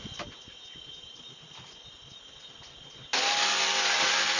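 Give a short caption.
Light clicks and knocks of clamps and boards being handled.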